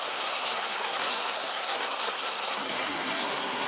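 Water of a small stream rushing and splashing over rocks and a little waterfall: a steady, even rush.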